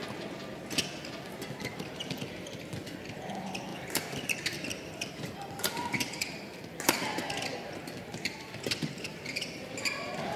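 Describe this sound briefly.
Badminton rackets striking a shuttlecock again and again in a long doubles rally.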